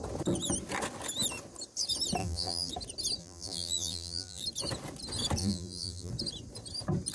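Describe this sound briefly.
Common myna nestlings giving rapid, high-pitched begging chirps without a break.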